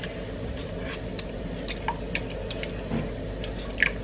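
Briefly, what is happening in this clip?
Flour-thickened cream sauce simmering in a frying pan, bubbling softly, with scattered small pops and clicks.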